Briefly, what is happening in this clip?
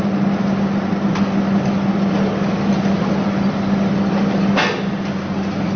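Long-reach demolition excavator running with a steady engine hum while it breaks up a brick and concrete building, with scattered knocks and clatter of falling debris.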